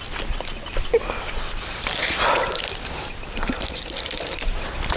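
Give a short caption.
Water flung from a plastic bottle and splashing onto an asphalt road, in two spells.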